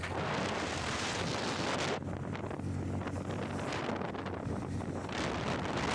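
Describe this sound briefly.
Heavy wind rushing over the microphone of a moving motorcycle, with the engine's low drone showing through at times.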